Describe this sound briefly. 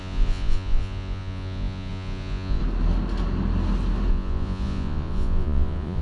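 A dhow's engine runs with a steady low drone, with water washing along the wooden hull and wind on the microphone.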